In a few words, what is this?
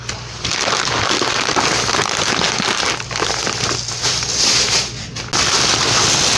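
plastic bag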